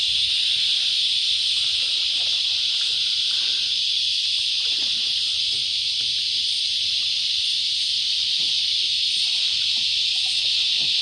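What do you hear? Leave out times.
Steady high-pitched drone of an insect chorus in the riverside bush, with faint splashes from the kayak paddles now and then.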